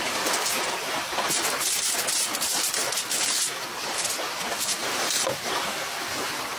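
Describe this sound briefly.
A light tap.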